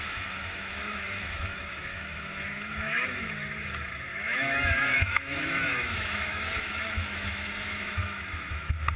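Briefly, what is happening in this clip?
Race snowmobile's two-stroke engine at full race pace, its pitch rising and falling again and again as the throttle is opened and closed through the course, with wind rushing over the helmet-camera microphone.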